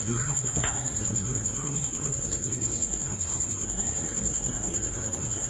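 Insect trilling: a steady, high-pitched trill pulsing about ten times a second, faint against a quiet room, with a faint click about half a second in.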